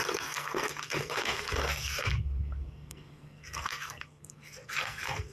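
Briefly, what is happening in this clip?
Crinkling of a wrapper crumpled in a toddler's hands.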